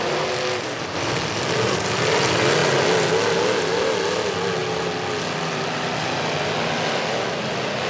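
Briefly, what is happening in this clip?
Several demolition derby pickup trucks' engines revving hard as they push and ram against each other, the pitch rising and falling again and again.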